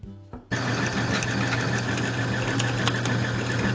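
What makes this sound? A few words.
drill press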